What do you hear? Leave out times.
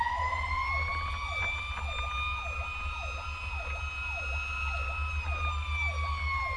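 Fire engine sirens heard from inside the cab.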